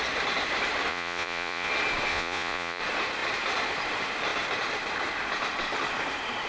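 Freight wagons of an EF81-hauled freight train rolling past, their wheels clattering steadily over the rail joints. A brief high whine comes about two seconds in.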